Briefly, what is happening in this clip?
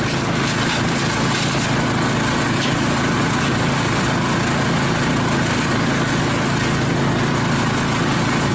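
Bandit 65XP self-feed wood chipper running, its 35 hp Vanguard V-twin gas engine driving the cutter: a loud, steady engine drone with the whoosh of the spinning chipper.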